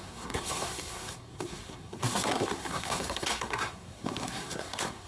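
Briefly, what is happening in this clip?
Plastic blister-carded toy cars and cardboard toy boxes being handled and shifted on a store shelf.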